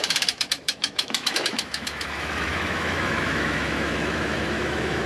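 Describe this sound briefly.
An engine, likely a boat's outboard motor, turns over with a fast run of cranking clicks.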